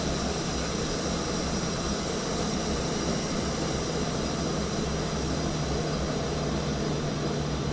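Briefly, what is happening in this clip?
A Saab 340B's General Electric CT7 turboprop engines idling steadily, heard from inside the cabin: a constant deep propeller drone with a thin turbine whine above it.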